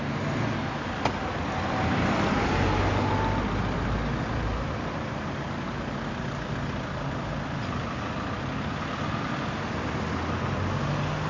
Soundscapes > Urban
Splott - Ambience Busy Traffic Voices Footsteps Birds Bikes - Splott Road
splott, fieldrecording